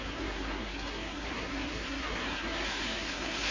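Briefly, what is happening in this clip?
A car ferry's engine running steadily at cruise, with a low rhythmic throb and a steady hum, under a rushing hiss of wind and water alongside the hull.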